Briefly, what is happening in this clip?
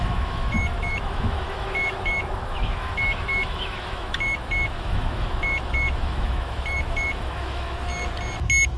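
A drone's remote controller beeps steadily in short high-pitched double beeps while return-to-home is running, over a low rumble of wind on the microphone.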